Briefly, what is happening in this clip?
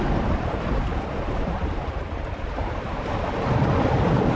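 Ocean waves breaking and washing on a shore: a rushing sound that swells and ebbs in slow surges.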